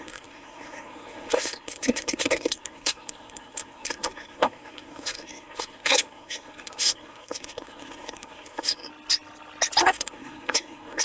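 Socket wrench on a 10 mm Allen socket clicking and clinking against metal in short irregular runs as the hub-to-knuckle bolts are worked loose.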